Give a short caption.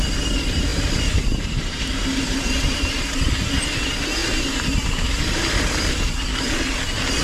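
Mountain bike ride over a dirt trail: a steady rumble of tyres and wind, broken by frequent short knocks and rattles from the bumps.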